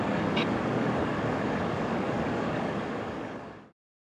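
Steady street noise with a low engine hum from vehicles, fading out near the end.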